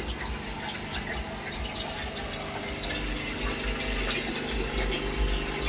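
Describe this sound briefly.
Water trickling and dripping from a fish tank's pump and filter, over a steady low electrical hum.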